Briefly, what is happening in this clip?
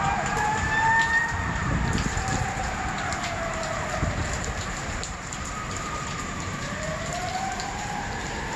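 Heavy rain hissing steadily while several emergency-vehicle sirens wail over it, their pitches slowly rising and falling and overlapping.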